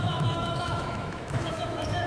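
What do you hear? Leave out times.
Indoor basketball game on a hardwood court: the ball bouncing, sneakers squeaking, and players calling out, all echoing in a large sports hall.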